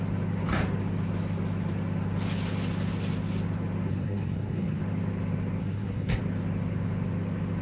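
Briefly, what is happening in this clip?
Steady electrical hum of a kitchen appliance running.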